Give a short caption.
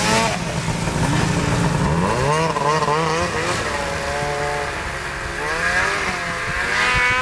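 Snowmobile engines idling close by with a steady hum.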